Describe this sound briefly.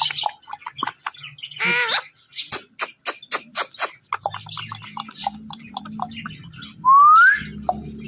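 Rose-ringed parakeet giving several short rising whistles and two harsh squawks, among a patter of sharp clicks.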